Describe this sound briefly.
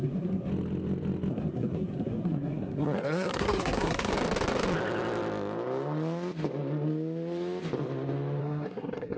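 Rally cars on a sealed stage. The first is a Subaru WRX STI's turbocharged flat-four, idling steadily.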